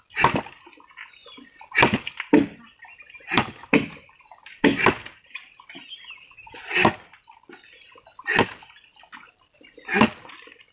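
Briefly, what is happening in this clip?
An axe chopping into a felled log for firewood.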